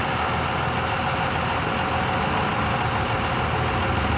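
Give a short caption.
Steady hum of an idling vehicle engine, with a few faint, sharp pops of distant aerial firework shells bursting.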